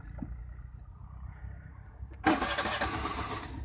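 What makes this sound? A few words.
scooter engine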